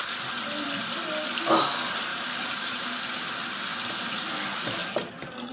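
Aerosol hairspray can hissing in one long, steady spray of about five and a half seconds, starting abruptly and tailing off near the end.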